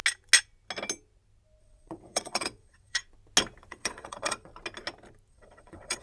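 Bunzlau Castle stoneware soap dishes and small dishes clinking and knocking against each other as they are handled and set down in a wooden tray: a run of sharp short clinks in small clusters with brief pauses between them.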